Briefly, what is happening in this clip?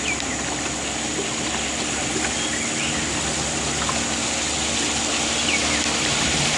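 Boat's outboard motor idling, a steady low hum with a few even tones.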